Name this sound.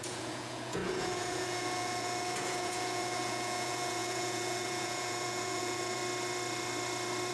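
ironworker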